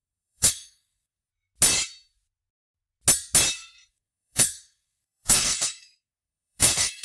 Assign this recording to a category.
Sound effects > Objects / House appliances